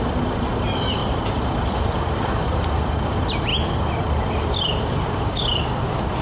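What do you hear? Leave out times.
Honeybees humming around an open hive.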